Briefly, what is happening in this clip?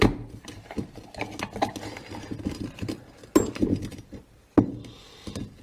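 Metal parts of a Caterpillar D4 fuel tank cap clicking and clinking as it is taken apart by hand on a metal bench: a wire retaining clip pried out and inner plates lifted free.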